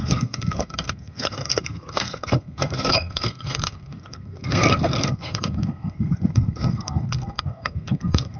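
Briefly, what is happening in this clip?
Close, irregular crinkling, rustling and clicking as a child's hands handle a roasted maize cob.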